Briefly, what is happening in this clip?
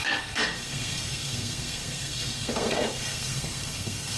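Food sizzling in frying pans with a steady hiss, while a serving utensil clinks and knocks against ceramic plates several times as black rice is dished up.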